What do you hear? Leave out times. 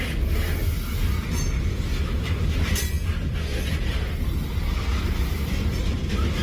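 Loaded coal train rolling past: a heavy, steady rumble of the cars with scattered wheel clicks over the rail joints.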